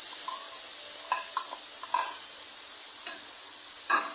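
A steel spoon stirs and scrapes onion and tomato masala frying in a steel pan, with four short clinks of the spoon against the pan. A steady high hiss runs underneath.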